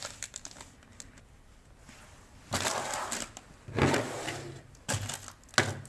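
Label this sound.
plastic wrapper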